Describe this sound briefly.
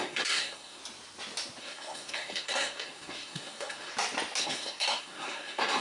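A handful of short, irregular knocks and clicks: someone moving about and handling the motorcycle or tools in a workshop.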